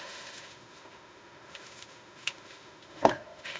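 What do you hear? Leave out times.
Rubber-gloved hands pulling the heads off partly thawed frozen squid on a plastic cutting board: quiet handling noise with a few light taps and knocks.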